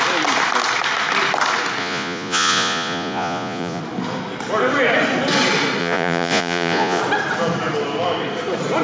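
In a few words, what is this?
weapon clash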